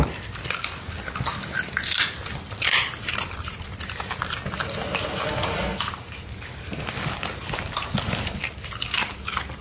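A cocker spaniel crunching and chewing a raw carrot: a few loud crunches about one, three and nearly three seconds in, and softer chewing clicks between them.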